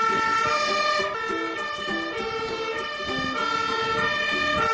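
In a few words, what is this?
fire truck siren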